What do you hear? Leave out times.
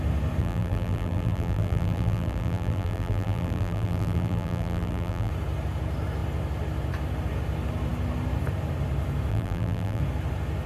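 Jeep Wrangler's engine running at low revs under load as it crawls up a rock ledge, a steady low engine note.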